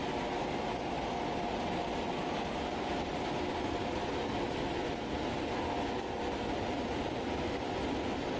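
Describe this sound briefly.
Stainless-steel conveyor-belt microwave sterilizing machine running: a steady drone with a few constant hum tones.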